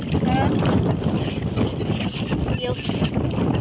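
Wind buffeting the microphone in a loud, uneven low rumble over open water, with a man's voice saying a word twice.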